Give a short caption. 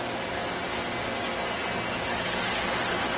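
Automated bakery production line running: conveyors and the robotic muffin depanner make a steady, loud machinery noise with a low hum and a few light clicks.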